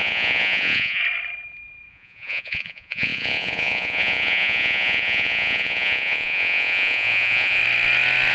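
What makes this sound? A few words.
brush cutter engine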